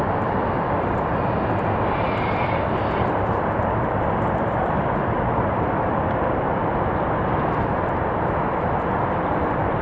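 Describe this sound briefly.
Boeing 737-800's CFM56-7B jet engines running at low taxi thrust, a steady, even rush of jet noise.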